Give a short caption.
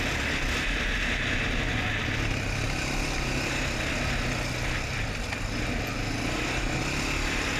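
Quad bike engine running steadily as it is ridden, its pitch shifting with the throttle.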